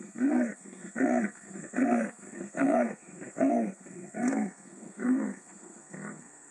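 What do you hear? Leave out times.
Male leopard sawing, its call for a mate.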